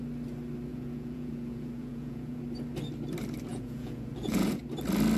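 Juki industrial sewing machine stitching through a foam-backed seat-cover panel: a short burst of stitching about four and a half seconds in, then a longer, louder run of about a second at the end. Its motor hums steadily beforehand.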